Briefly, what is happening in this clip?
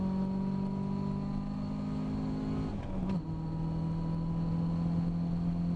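Ginetta G40 race car's engine heard from inside the cockpit, pulling hard under acceleration. Its pitch rises and drops sharply at several gear changes.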